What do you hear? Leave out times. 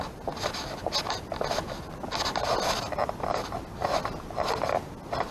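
Rustling and scraping from walking: footsteps on a path strewn with dry fallen leaves, mixed with the camera rubbing against clothing, in irregular bursts.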